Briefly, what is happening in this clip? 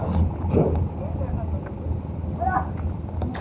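Indistinct voices of people talking over a steady low rumble.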